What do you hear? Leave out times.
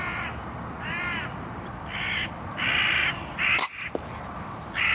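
Hooded crow calling.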